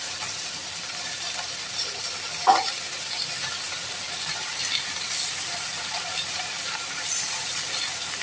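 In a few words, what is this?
frying greens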